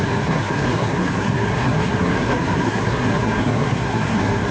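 Steady cabin air-conditioning noise inside a Boeing 737-800 standing at the gate with its doors closed: an even low rumble with a faint steady hum above it.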